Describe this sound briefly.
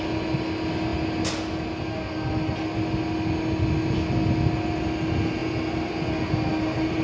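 Steady mechanical hum of cooling fans and running machinery.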